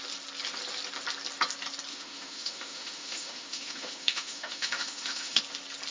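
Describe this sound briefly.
Whole mullet deep-frying in hot oil in a wok.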